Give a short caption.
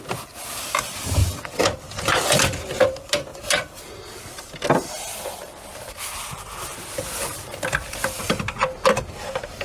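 Irregular small clicks, taps and knocks of hands refitting a massage chair's main circuit board, plugging its plastic connectors back in, over a faint steady hum.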